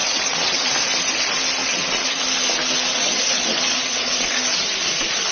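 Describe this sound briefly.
Sliced onions frying in hot oil in an iron kadai: a steady, loud sizzle, with scrapes and taps of a metal spatula stirring them against the pan. The sizzle slowly dies down.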